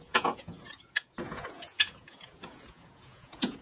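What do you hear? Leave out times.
Rapid metal-on-metal clicking and clattering as steel tabs clamped in a bench vise are bent over a rod into hooks.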